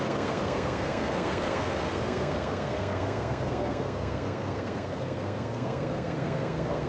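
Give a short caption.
Pardo motor yacht's engines droning as it runs past at speed, over the rush of its wake and waves, with wind buffeting the microphone.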